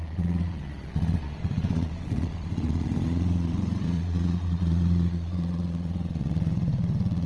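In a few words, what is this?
motorcycle engine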